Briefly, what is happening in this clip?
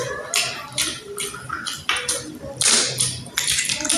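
Cooked freshwater snail shells (kuhol in coconut milk) clicking and knocking against one another and the plate as fingers pick through them: an irregular run of sharp clicks.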